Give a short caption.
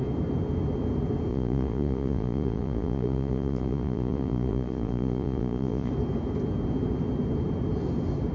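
Cabin noise inside an Airbus A321neo in flight: the steady, low rumble of the jet engines and airflow, with a faint, steady high whine above it.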